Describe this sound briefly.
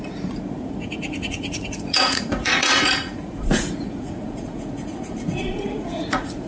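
Pencil scratching on paper as a drawing is worked on: faint short strokes.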